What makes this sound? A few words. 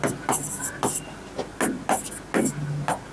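stylus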